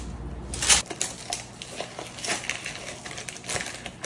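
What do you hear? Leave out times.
Parchment paper crinkling and crackling as it is pulled from its box and handled.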